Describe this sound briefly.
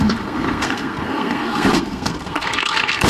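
Stunt scooter wheels rolling on concrete and ramps, with frequent clacks and knocks from the scooters.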